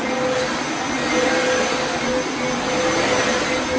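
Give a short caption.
Hoover upright carpet cleaner running steadily while shampooing carpet.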